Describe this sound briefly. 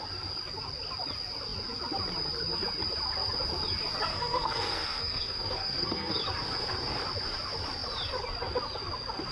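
A flock of chickens and roosters clucking and calling, under a steady high-pitched drone.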